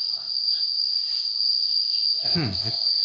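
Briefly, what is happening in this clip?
An insect calling with one steady, unbroken high-pitched buzz, the loudest sound throughout.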